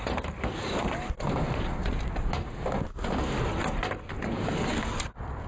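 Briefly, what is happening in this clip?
Skateboards rolling over asphalt and a quarter pipe, with many sharp clacks and slaps of boards landing and striking the ramp.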